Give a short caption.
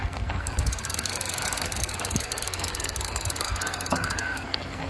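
Rain falling on the water and on rain gear, a steady hiss over a low rumble.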